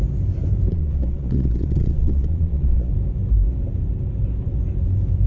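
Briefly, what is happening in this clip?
Car in motion heard from inside the cabin: a steady low rumble of engine and road noise.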